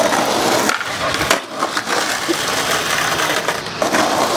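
Skateboard wheels rolling hard over concrete with a steady rushing grind, broken by several sharp clacks of the board against the ground or ledge.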